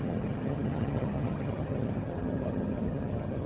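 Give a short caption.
Scania N230UB OmniCity bus's five-cylinder diesel engine and drivetrain heard from inside the passenger saloon, running steadily over road noise, its note rising and falling several times as the bus drives along.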